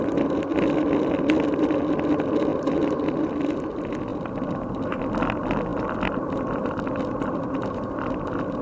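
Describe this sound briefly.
Road bike riding on a wet road, heard through an action camera's sealed waterproof housing: a steady muffled rumble of wind and tyres with scattered clicks and taps.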